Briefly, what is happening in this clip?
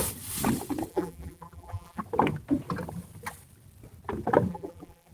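Water slapping and splashing against the hull of a fishing boat in irregular surges.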